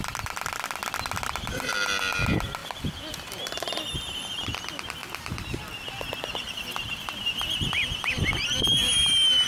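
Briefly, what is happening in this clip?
Black-footed albatrosses in a courtship dance.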